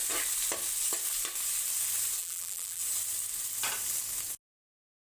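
Sliced onions, green chillies and cumin seeds sizzling in hot oil in a kadai, with a steel spoon clinking and scraping against the pan as they are stirred. The sound cuts off dead for nearly a second near the end.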